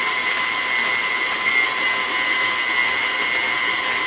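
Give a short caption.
Tilt-head stand mixer running steadily with a motor whine, beating cream cheese and condensed cream of mushroom soup together.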